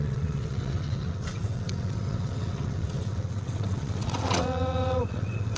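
Pickup truck engine running steadily at low revs. A single drawn-out call breaks in about four and a half seconds in.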